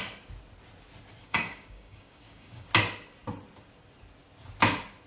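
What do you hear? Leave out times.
Kitchen knife slicing a lemon on a wooden cutting board.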